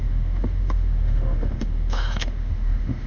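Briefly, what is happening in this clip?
Audi Q7 parking-sensor warning beeping in short runs of evenly spaced beeps, the last run faster. Underneath is the steady low rumble of the running car heard inside the cabin, with a few scattered clicks.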